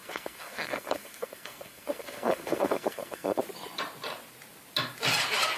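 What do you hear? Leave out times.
Cordless drill driving a long screw through a wooden board in about six short bursts, the threads grinding through the wood. Before that, a few sharp clicks and a patter of knocks from handling the screw and tools.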